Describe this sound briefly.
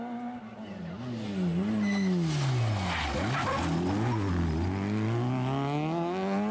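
Rally car engines revving hard through bends and gear changes, several cars one after another. The pitch climbs and drops again and again.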